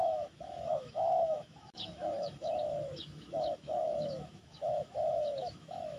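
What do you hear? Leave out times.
Spotted doves cooing in long runs of repeated rounded phrases.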